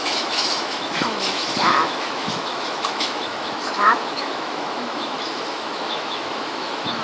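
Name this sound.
outdoor ambience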